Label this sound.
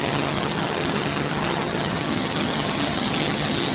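static noise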